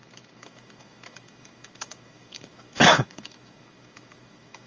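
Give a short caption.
Typing on a computer keyboard.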